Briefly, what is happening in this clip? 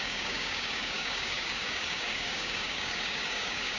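Band sawmill running steadily, a continuous whirring hiss with no breaks.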